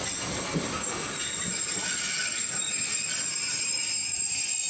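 Passenger train coaches rolling past as the train arrives, with a steady high-pitched squeal from the wheels over the rumble of the running gear.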